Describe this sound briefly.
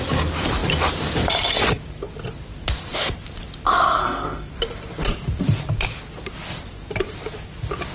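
Scattered clinks and knocks of household items being handled, over a steady background hum.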